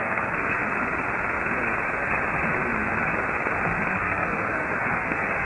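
Medium-wave radio reception on 917 kHz in lower-sideband mode through a software-defined receiver: a steady static hiss, narrow and muffled with nothing above about 2.7 kHz. A weak, distant broadcast station lies barely above the noise.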